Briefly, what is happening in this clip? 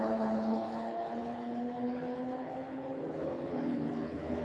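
Race car engines running hard on the circuit, their notes repeatedly rising and falling as the cars accelerate and change gear while they pass.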